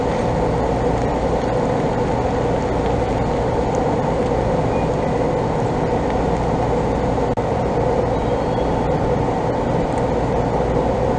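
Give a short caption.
Steady machine drone with a low hum underneath, holding the same level throughout.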